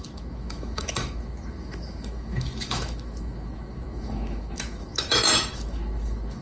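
Metal spoon clinking against dishes: a few light taps, then a louder double clatter about five seconds in as the spoon is set down on a ceramic plate.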